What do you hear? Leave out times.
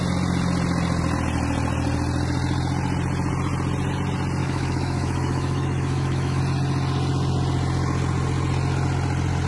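John Deere 5050D tractor's three-cylinder diesel engine running steadily under load while it pulls a seven-tine cultivator through dry soil.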